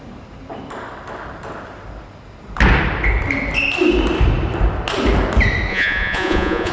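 Table tennis rally: the celluloid ball struck by the bats and bouncing on the table, a quick run of sharp, ringing pings that starts about two and a half seconds in and ends with a harder hit near the end. A few faint taps come before it.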